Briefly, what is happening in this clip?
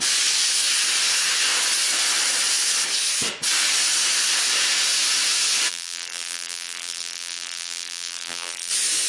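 Plasma cutter torch cutting through steel plate: a steady, loud hiss from the arc, broken by a few brief dropouts.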